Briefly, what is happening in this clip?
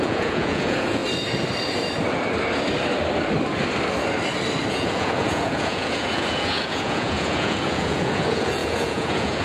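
A CN double-stack intermodal train's well cars rolling past at close range: a steady loud rolling noise of steel wheels on rail.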